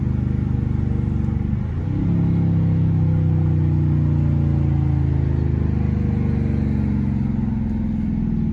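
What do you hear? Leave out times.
2020 Dodge Challenger R/T's 5.7-litre HEMI V8 exhaust with the mid-mufflers deleted, running while the car is driven; the engine note rises and falls with the throttle.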